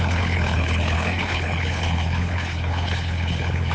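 John Deere tractor's diesel engine running steadily under load as it pulls a tillage implement through dry soil, a constant low hum.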